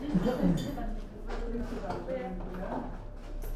Jana III Sobieskiego housing complex - lottery point
ambience of a crowded lottery outlet. Retirees paying their bills and buying the lottery tickets. Stamp bang. Customers walking in and out, banging the door. Some joke with the clerk about the methods how to hit the jackpot. (roland r-07)